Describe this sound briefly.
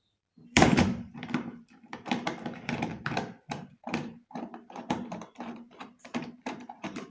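Hands working on a cardboard box while fitting a wire to switch and socket terminals: irregular taps, knocks and small clicks.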